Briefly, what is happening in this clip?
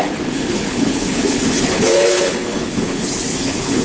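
Steam locomotive whistles: one long chord blast.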